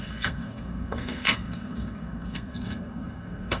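Paper flashcards being handled: a few faint, separate clicks and light rustles about a second apart, one sharper snap about one and a half seconds in.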